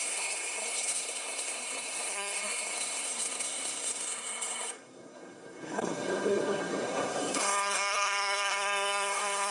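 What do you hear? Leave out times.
Steady electric buzz of a TIG welding arc on the cast-aluminum transmission snout.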